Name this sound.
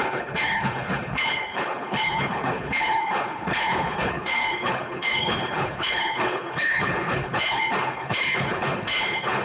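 drums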